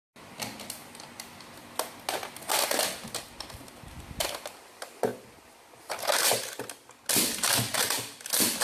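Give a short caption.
Scattered plastic clicks as foam darts and a clip magazine are handled and fitted.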